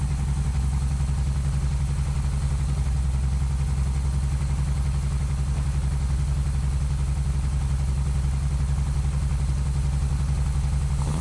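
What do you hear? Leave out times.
Datsun 240Z's L-series inline-six, fitted with a crossflow head and six Keihin FCR carburetors, idling steadily after being brought back from long storage.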